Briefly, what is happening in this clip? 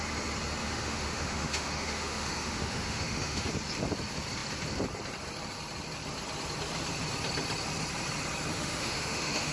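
A diesel engine running steadily while the grain auger's hydraulic swing hopper is moved side to side.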